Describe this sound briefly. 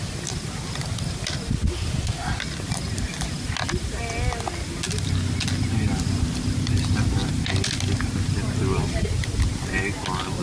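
Scattered small clicks and crackles of a fire-roasted eggshell being picked off by hand.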